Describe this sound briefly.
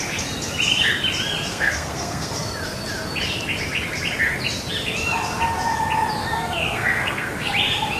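Many birds chirping and singing over one another in a morning bird chorus, with a thin steady note repeating through much of it.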